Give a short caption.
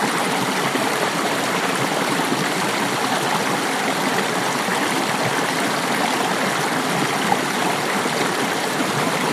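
Running water of a forest stream: a steady, even rush of flowing water.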